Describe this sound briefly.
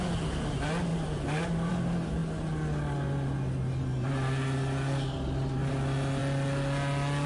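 Porsche 944 race car's four-cylinder engine running hard at high revs.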